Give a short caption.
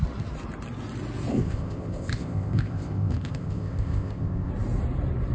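A car driving, with a steady low rumble.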